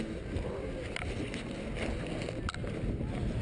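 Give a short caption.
Skis scraping and carving on packed snow, with wind rushing over the microphone, swelling and fading with each turn.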